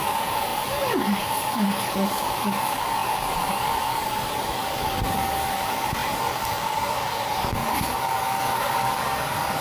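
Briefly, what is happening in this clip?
Hand-held electric hair dryer running steadily close to a wet dog's coat: an even rush of air with a steady motor whine.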